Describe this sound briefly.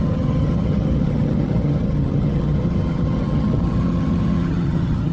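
2022 Yamaha XSR900's 890 cc inline-three engine with stock exhaust, running at steady road speed.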